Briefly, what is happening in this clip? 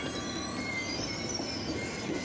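Passenger coaches rolling slowly past at close range, steel wheels clattering over the rail joints with a wavering high-pitched wheel squeal.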